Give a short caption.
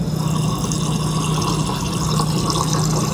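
Small circulation pump running with a steady hum while water pours from its tubing into a plastic tank.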